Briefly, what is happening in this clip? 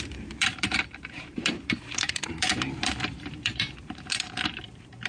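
Ratcheting torque wrench clicking in short irregular runs, with metal clinks of the wrench on the bolts, as bolts on an aluminium transmission case are tightened to torque.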